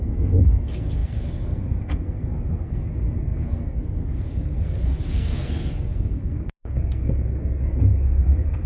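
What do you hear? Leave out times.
Low steady rumble of tyres and road noise heard from inside a quiet electric car moving through city traffic.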